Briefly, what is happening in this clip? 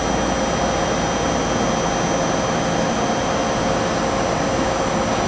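Okuma & Howa Millac 4VA CNC vertical machining center running its demonstration program: a steady mechanical hum with a few constant whining tones, from the spindle and axis drives.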